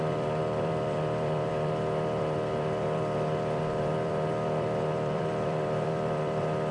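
Boat engine running at a constant speed: a steady hum that holds one pitch throughout.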